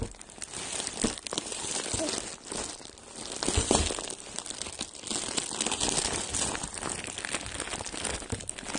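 Plastic wrapping and brown packing tape on a parcel crinkling as it is handled and pulled at to get it open, with many small crackles. It is loudest about three and a half seconds in.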